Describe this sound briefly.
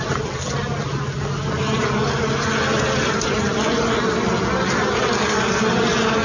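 Steady buzzing hum of a wild honeybee colony, many bees flying around the nest entrance in a rock crevice right at the microphone.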